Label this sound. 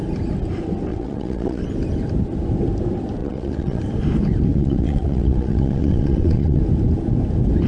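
wind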